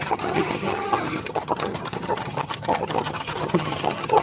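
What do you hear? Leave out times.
Caged Dominant CZ chickens clucking while they eat from a plastic pipe trough, with many quick taps of beaks pecking at the feed.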